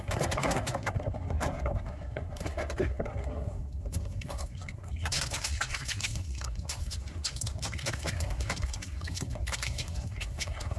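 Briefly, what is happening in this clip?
Water splashing and trickling off a wet woven-bamboo shrimp trap as it is hauled out of the river and handled in the boat, in spells of rushing water. A few sharp knocks sound over a steady low rumble.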